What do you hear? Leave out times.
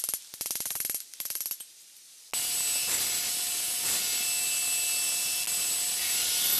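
Belt grinder running with a carbon-steel knife blade held against the belt at the platen.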